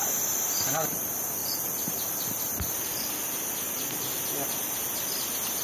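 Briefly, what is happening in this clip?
Insects such as crickets keep up a steady high-pitched buzzing chorus.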